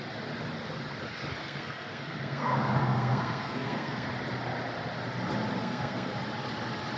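Steady road traffic noise from vehicles crossing a road bridge, with one vehicle passing louder about two and a half seconds in.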